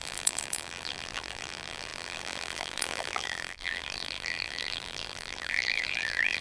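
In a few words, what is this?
birds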